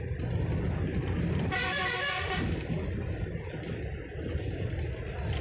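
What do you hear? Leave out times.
Steady engine and road rumble of a moving bus, heard from inside the bus.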